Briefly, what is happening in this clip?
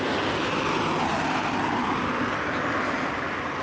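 A passing vehicle.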